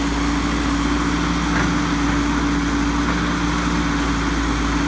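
Tracked excavator's diesel engine running at a steady speed with a constant hum.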